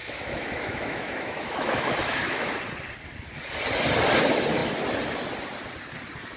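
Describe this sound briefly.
Open-sea waves.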